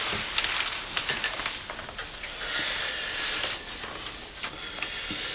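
Low-level room sound: soft breathy rustling with a few small clicks, and a longer hiss of breath or cloth near the middle.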